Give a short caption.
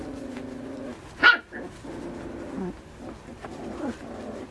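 Miniature Schnauzer puppies play-fighting, giving about five sharp yaps with lower growling and whining in between.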